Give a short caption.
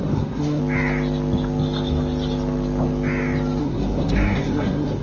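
Steady low electrical hum.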